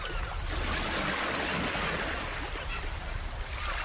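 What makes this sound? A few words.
ocean waves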